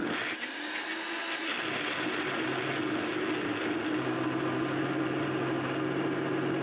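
Countertop blender motor starting up again right after a brief stop and running, chopping frozen mango cubes in yogurt. Its pitch rises over the first second or two as it comes up to speed, then it runs steadily.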